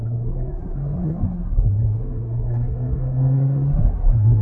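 Hyundai i20N's 1.6 turbocharged petrol engine under full throttle, heard inside the cabin: the revs climb, drop at an upshift of the six-speed manual about one and a half seconds in, climb again, and drop at a second shift about four seconds in.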